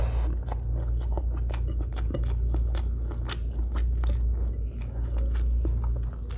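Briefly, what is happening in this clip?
Close-miked eating: crunching bites of raw onion and chewing of biryani rice, with many sharp crunches throughout. A steady low hum runs underneath.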